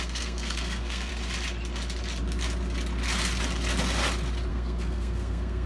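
Thin plastic bag crinkling and rustling as a foam RC airplane fuselage is pulled out of it, loudest a little past halfway, over a steady low hum.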